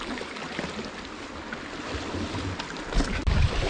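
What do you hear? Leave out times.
Footsteps and scuffs on a rocky cliff path over a background of wind and sea.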